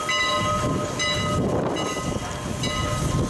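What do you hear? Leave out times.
Steam locomotive No. 89, a 2-6-0 Mogul, moving with its bell ringing in evenly repeated strokes over the chuff of its exhaust.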